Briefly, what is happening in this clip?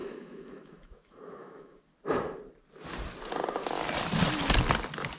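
A person's strained breathing and short grunts of effort, in separate bursts with pauses between, while struggling free from under a fallen motorcycle.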